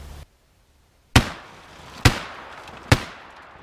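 Remington 870 pump-action 12-gauge shotgun firing rifled slugs into a car door: three loud shots about a second apart, each with a short echoing tail.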